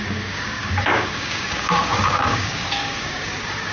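Milk-and-cream sauce simmering and bubbling in a nonstick frying pan as a metal slotted spatula stirs it, with a few short scrapes and knocks of the spatula against the pan between about a half and two and a half seconds in.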